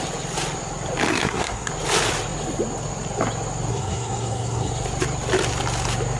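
Insects droning with a steady high-pitched tone, with several brief rustles and clatters of fishing gear and a bait bowl being picked up on a stony bank.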